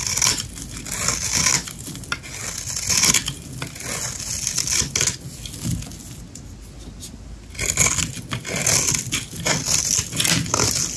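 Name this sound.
soap cutting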